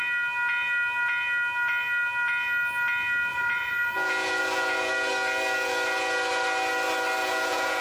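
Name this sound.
crossing bell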